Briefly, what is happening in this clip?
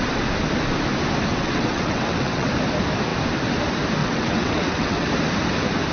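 Steady rushing roar of Brooks Falls, a low waterfall, and the white-water rapids below it, even and unbroken throughout.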